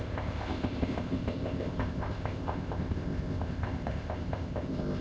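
A freight train's wagons rolling along the track, heard from on board the train: a loud, steady rumble with the clickety-clack of the wheels over the rails.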